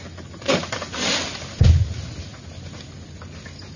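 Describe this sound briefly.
Oil palm fronds rustling as they are cut and pulled down with a long harvesting pole.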